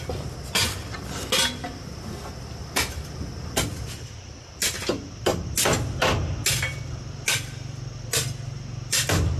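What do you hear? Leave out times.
Hammer blows on wooden boards, as in nailing a plank wall.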